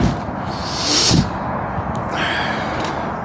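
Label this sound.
breathing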